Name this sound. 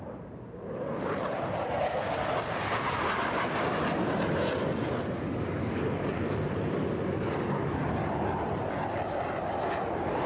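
jet aircraft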